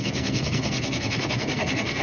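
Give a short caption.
Wax crayon scribbling quickly back and forth on paper against a tabletop, faint, in four spells of rapid strokes with short pauses between.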